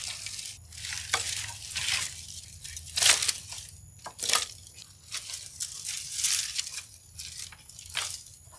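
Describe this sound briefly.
Dry dead branches and twigs rustling, crunching and snapping as they are tossed and pressed by hand onto a brush pile, in an irregular string of sharp cracks.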